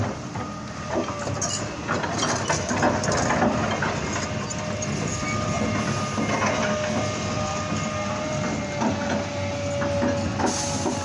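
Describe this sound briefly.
Komatsu hydraulic excavator running.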